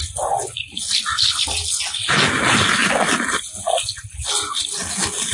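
Water spraying from a handheld hose nozzle and splashing onto muddy toy cars and the wet ground, in uneven spurts, heaviest about halfway through.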